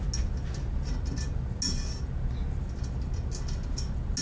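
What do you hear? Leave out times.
Small metal hardware, T-nuts and screws, clinking and clicking as it is handled over aluminium parts tins.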